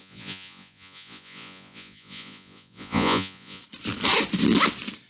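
Ripstop nylon camera bag being handled as its expanded bottom is packed back down: soft fabric rustling, then several louder scraping bursts about three seconds in.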